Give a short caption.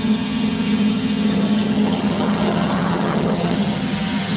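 Multirotor drone's propellers humming steadily at one pitch.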